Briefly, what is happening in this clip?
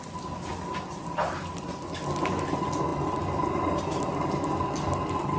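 Burning laptop crackling and snapping in open flames.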